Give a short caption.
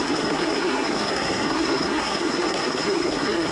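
Brown & Sharpe No. 2 horizontal milling machine running under power, its Criterion boring head turning a carbide boring bar through the hub of a hard cast-iron crank lever: a steady machine drone with a thin high whine over it.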